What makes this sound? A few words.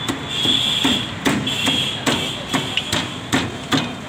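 food pounding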